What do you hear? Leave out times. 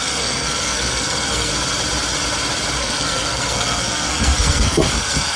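Printhead washer's pump running steadily with a low hum and a thin whine, pushing cleaning liquid through the printhead nozzles.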